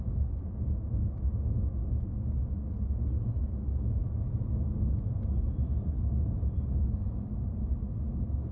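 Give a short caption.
Steady low rumble of a car driving at road speed, heard from inside the cabin: engine and tyre noise on the asphalt.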